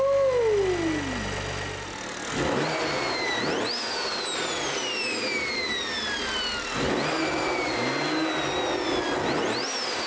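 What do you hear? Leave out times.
BMW B58 turbocharged inline-six with a big single turbo starting on its first start and idling without a cold-start high idle.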